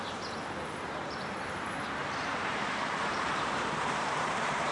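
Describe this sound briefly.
Road traffic.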